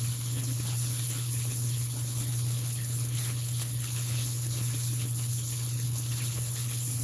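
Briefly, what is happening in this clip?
Chicken kabab patties sizzling steadily in hot oil in a flat frying pan, with a few brief scrapes or knocks of a spatula against the pan as they are turned.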